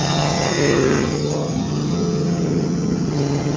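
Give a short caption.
IMR 190cc pit bike's single-cylinder four-stroke engine under hard riding, its revs climbing and dropping again and again as it shifts through the gears and slows for corners.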